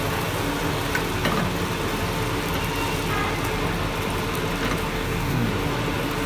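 Omelette sizzling in a frying pan over a gas flame, under a steady low rumble.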